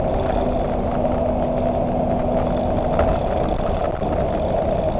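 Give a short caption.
Volvo 8900LE three-axle bus driving, a steady engine and road drone with occasional knocks and rattles.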